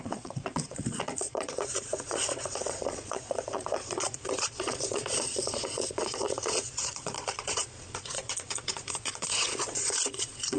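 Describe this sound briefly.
Fingernails tapping and scratching on a small plastic dessert cup.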